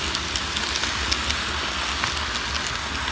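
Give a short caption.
N-gauge model train (Kato's JR Kyushu 787 series) running on layout track.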